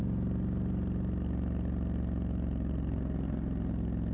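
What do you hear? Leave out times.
Triumph Scrambler 1200 XC's 1200 cc parallel-twin engine running under way.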